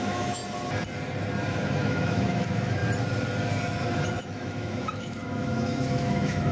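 Steel chain links clinking as they are handled and hooked together, over a loud steady droning hum with a few sharp metallic clicks.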